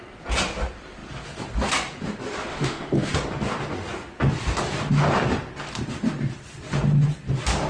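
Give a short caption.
Irregular rustling and crinkling of a large sheet of self-adhesive wallpaper being handled and pressed onto a ceiling, with scattered light knocks.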